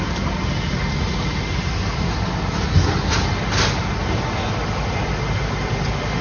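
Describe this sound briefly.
Steady low rumble of vehicle engines idling, fire trucks among them, over the hiss of a rain-soaked street.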